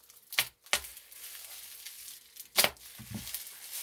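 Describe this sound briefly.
Plastic bubble wrap crinkling and tearing as it is sawn open with a dull folding pocketknife. Several sharp snaps come through the rustle.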